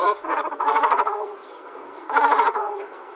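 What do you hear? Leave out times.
Great cormorants calling with croaking calls.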